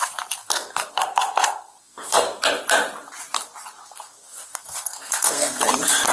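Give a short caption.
Crinkling and rustling of plastic and paper packaging being opened and handled close up: a gunshot-residue swab kit being unwrapped. It comes in bursts of crackles with short pauses.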